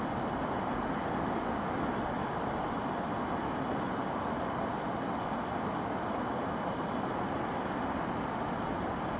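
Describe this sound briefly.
Steady distant hum of city traffic, an even wash of noise with no single event standing out.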